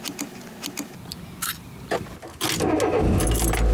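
Keys jangling and a run of sharp clicks from a car door and handle, then about three seconds in the car's engine starts and runs with a steady low hum.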